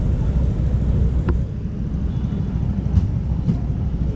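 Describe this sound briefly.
City street traffic: a continuous low rumble of cars.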